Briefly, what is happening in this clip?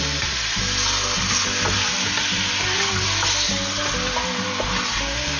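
Chopped pork sizzling as it fries in hot oil with sautéed garlic and onion in a stainless steel pot.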